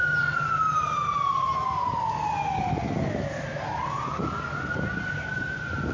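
Fire engine siren sounding a slow wail. The pitch falls steadily for about four seconds, then rises quickly, holds high and starts to fall again. A low steady hum runs underneath.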